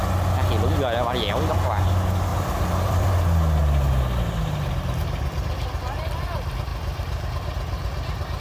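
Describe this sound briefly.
Kubota DC70 combine harvester's diesel engine running steadily under load as it cuts and threshes rice.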